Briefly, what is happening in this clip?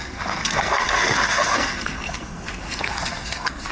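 Two Rhodesian ridgebacks splashing as they wade through shallow pond water and root at something under the surface.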